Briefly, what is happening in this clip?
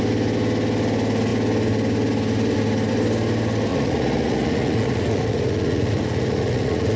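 Freshly rebuilt Buick 401 Nailhead V8 on an engine run stand, idling steadily just after being started.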